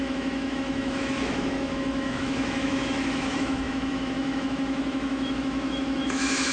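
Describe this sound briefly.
Mori Seiki SL-403CMC CNC turning center running with a steady machine hum while the turret carriage traverses the Z axis to tow the tailstock.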